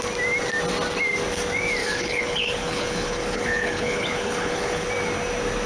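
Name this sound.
bird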